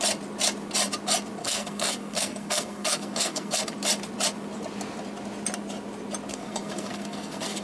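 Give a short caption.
Lens of a small solar spotlight being worked and twisted back onto its threaded housing.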